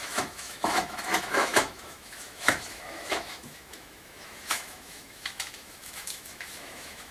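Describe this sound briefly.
Mortar being mixed by hand with a trowel in a plastic bucket: irregular scraping and clinking of the trowel against the bucket.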